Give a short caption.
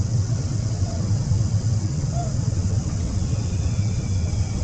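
Steady high-pitched drone of insects, crickets or cicadas, with a low rumble beneath.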